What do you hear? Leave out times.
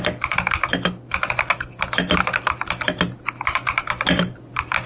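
Stock Keychron V1 mechanical keyboard with factory-lubed C3 Equalz Tangerine linear switches and XDA-profile keycaps being typed on steadily, a fast run of keystrokes with a few short pauses.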